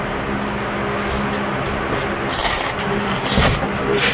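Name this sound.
plastic wrap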